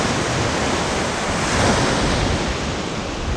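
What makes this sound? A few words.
surf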